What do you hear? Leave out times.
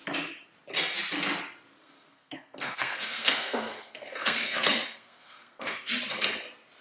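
A Rabaconda manual motorcycle tire changer being worked by hand: its long bar and duck head are levered round the rim, working the tire bead over the rim edge.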